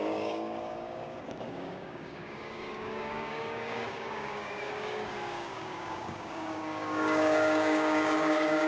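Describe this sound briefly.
Race car engines at high revs, their pitch climbing and dropping through gear changes as cars pass: first a turbocharged Mitsubishi Lancer Evolution.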